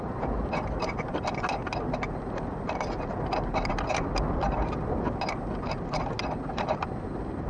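A wrench working the oil inlet fitting on a Holset turbocharger: a run of small, irregular metallic clicks and ticks, a few each second.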